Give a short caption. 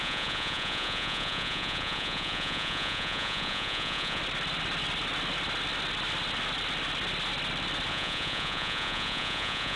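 Air hammer drilling through solid rock, running continuously with a rapid hammering, over the drill truck's engine.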